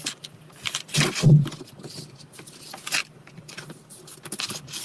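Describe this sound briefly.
Paper pages being turned and handled.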